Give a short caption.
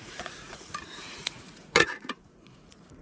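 Handling noises of camp cookware: rustling, knocks and scrapes.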